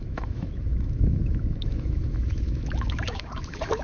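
Water sloshing and splashing over a steady low rumble, the splashing busier near the end.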